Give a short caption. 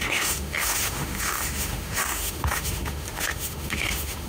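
Cat fur being pulled off the rubber nubs of a grooming glove by hand.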